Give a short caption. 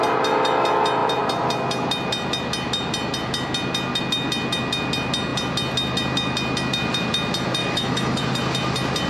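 GE Evolution-series diesel locomotives of a loaded unit oil train approaching, their low engine drone growing steadily louder.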